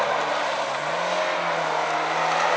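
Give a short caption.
Rally car engines at high revs on gravel stages, pitch rising and falling with gear changes as cars approach and pass.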